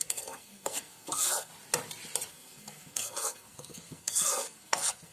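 Metal spoon stirring and scraping through a sizzling sauce in a frying pan: about ten short scrapes over a steady low sizzle.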